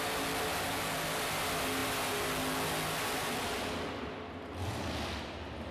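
Modified pulling tractor's supercharged racing engine running at full throttle under load. About three and a half seconds in, the throttle is cut as the pull ends, and the engine drops to a low, rough idle.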